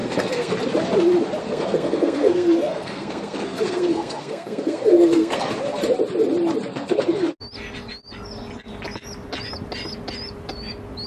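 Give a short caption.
Domestic pigeons cooing, a run of low, repeated coos.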